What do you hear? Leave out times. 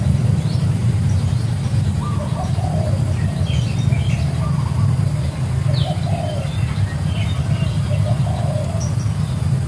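Birds calling: many short chirps and clucking calls.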